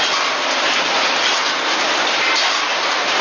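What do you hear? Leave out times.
Several vertical powder packaging machines for baking powder running together on a packing floor: a loud, steady, dense mechanical clatter and hiss that does not let up.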